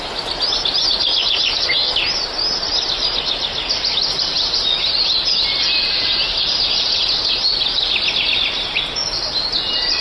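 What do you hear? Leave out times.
A dense chorus of many small birds chirping and twittering at once, with overlapping calls all the way through.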